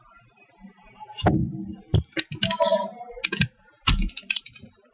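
A cluster of sharp clicks and knocks from a computer keyboard and mouse close to the microphone, starting about one and a half seconds in and lasting about three seconds, some with a low thud.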